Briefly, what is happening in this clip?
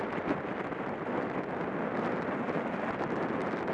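Steady rush of wind over the microphone and tyre noise from a track bicycle riding at about 30 mph on a wooden velodrome track.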